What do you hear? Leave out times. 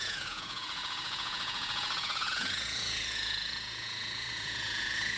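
Coaxial-rotor radio-controlled helicopter hovering low, its electric motors and spinning blades giving a high-pitched whine.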